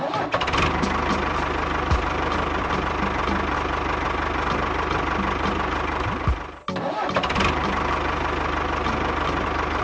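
Tractor engine sound running steadily with a regular knocking beat. It drops out briefly about a third of half a second in and again about six and a half seconds in.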